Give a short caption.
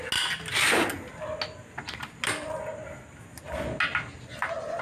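Socket wrench being worked on the bolts of a Hyundai Santa Fe automatic transmission case during teardown.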